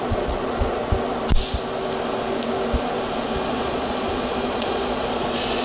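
TIG welding arc from an AHP AlphaTIG 200 struck with a sharp crack about one and a half seconds in. A steady hiss follows as the arc fusion-tacks a joint in aluminized mild steel exhaust tubing.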